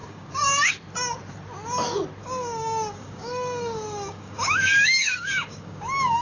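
Baby fussing: a string of high-pitched cries and squeals, some drawn out and falling in pitch, with the loudest, shrillest cry about four and a half seconds in.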